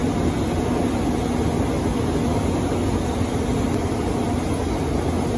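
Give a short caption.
Steady, loud running noise of heavy machinery, with a constant low hum and no distinct knocks or clanks.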